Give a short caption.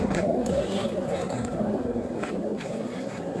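Longboard wheels rolling over asphalt.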